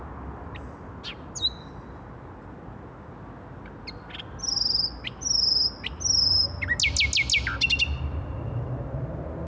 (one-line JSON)
{"title": "Waldeckpark, Berlin, Germany - Nightingale in full voice", "date": "2012-04-28 22:55:00", "description": "Berlin's nightingales are a joy to hear when coming home at night. Their songs from the dark interiors of parks, cemeteries, railway edges and playground bushes, are crystal clear even from a distance and they don't seem to mind if you approach more closely to listen. During late April and early May they are in full voice, particularly on warm nights.", "latitude": "52.51", "longitude": "13.40", "altitude": "37", "timezone": "Europe/Berlin"}